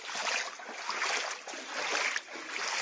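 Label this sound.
water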